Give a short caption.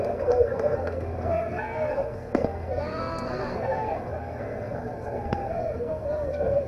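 Voices of ballplayers and spectators calling and chattering across a youth baseball field.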